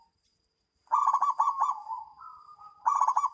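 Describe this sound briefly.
Zebra dove (perkutut) cooing.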